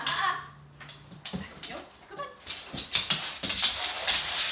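A dog whines softly a couple of times, then a busy run of clicks and scuffles sets in from about halfway through.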